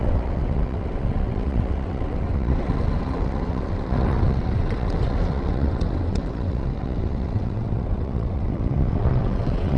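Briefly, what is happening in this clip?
Road traffic at a city junction: buses and cars running and passing, a steady traffic noise.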